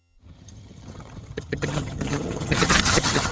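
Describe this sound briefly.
Wind rushing over a helmet-mounted GoPro's microphone and skis scraping and hissing over snow on a downhill run.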